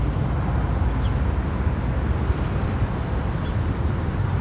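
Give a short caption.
Steady high-pitched insect chirring over a low, even rumble from cars stopped in highway traffic.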